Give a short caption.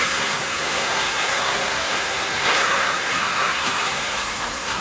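Steam beam engine at work.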